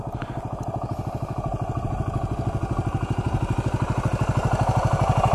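Yamaha WR250 single-cylinder four-stroke dirt bike engine idling with an even, rapid putter, while a second WR250 rides up and grows louder towards the end.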